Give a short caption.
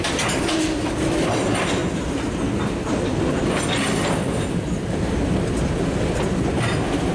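Freight cars, tank cars and a boxcar, rolling through a road crossing, their wheels clacking over the rail joints with some wheel squeal.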